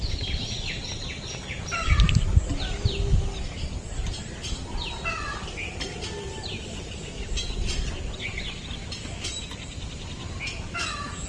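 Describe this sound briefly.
Birds chirping and calling in many short, scattered notes over a low outdoor rumble.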